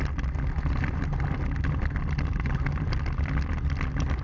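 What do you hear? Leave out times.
Vehicle driving on a dirt and gravel road, heard from a front-bumper-mounted camera: a loud, steady low rumble of tyre and road noise with wind on the microphone, dotted with many small ticks.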